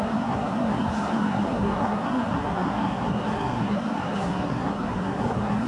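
NJ Transit PL42AC diesel locomotive approaching from a distance: its engine gives a low, steady drone over a constant rumble.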